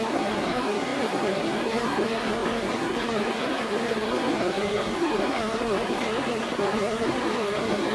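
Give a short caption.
Steady, even whir and hiss of a running 1981 Quantel DPB-7001 Paintbox's equipment cooling, with a faint steady hum and no change throughout.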